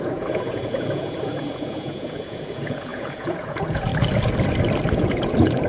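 Muffled underwater noise picked up through a dive camera's waterproof housing, swelling about four seconds in, with scattered faint clicks.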